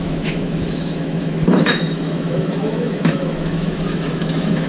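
Light metallic clinks and taps from steel parts of a valve bonnet being handled and fitted by hand. One louder knock comes about one and a half seconds in, and a few small ticks come near the end.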